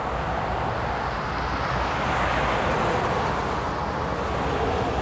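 Outdoor traffic noise: the rush of a passing car swells to its loudest about halfway through, then fades away.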